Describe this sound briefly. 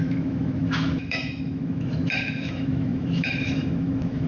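Metal kitchen tongs clicking and clinking against a ceramic plate as food is served onto it.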